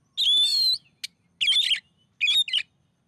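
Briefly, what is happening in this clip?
Oriental magpie-robin singing loudly in quick phrases of varied whistles and trills, with two short pauses; the later phrases are runs of rapid, evenly repeated notes.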